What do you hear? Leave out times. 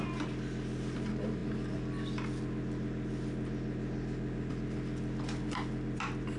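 A steady low hum runs underneath.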